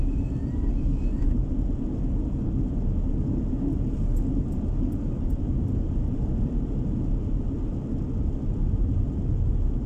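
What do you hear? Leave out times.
Steady low rumble of a car driving, engine and tyre noise heard from inside the cabin, with a few faint high clicks.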